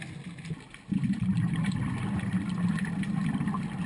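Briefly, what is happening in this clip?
Scuba diver's breathing through a regulator heard underwater.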